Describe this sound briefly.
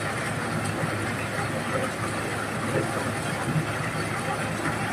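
Diesel-engine-driven corn sheller running steadily under load as corn is fed through it, giving a continuous dense mechanical noise while shelled cobs pour out of the chute.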